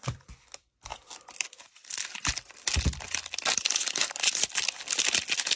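Cellophane wrapper of a Panini Prizm basketball cello pack crinkling and tearing as it is ripped open by hand. The crinkling starts about two seconds in, after a few soft knocks.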